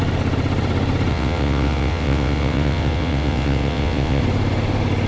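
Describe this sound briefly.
Triumph Scrambler 900's parallel-twin engine running under way at steady cruising speed.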